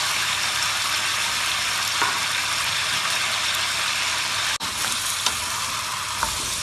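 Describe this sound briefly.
Chicken pieces and diced onion sizzling in hot oil in a stainless steel pot while a wooden spoon stirs them, with a few light clicks.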